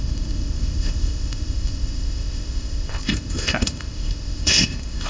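Steady low electrical hum, with a few brief handling noises, short rustles and knocks, about three seconds in and again, louder, near the end as soldering tools are set aside from the circuit board.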